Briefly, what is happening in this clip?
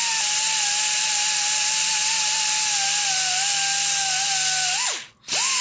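Powered belt file grinding the aluminium crankcase of an engine. Its motor whine sags in pitch during each pass as it is leant into the metal.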